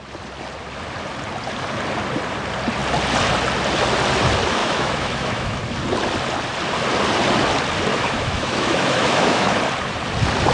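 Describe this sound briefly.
Small waves washing and lapping onto a sandy shore.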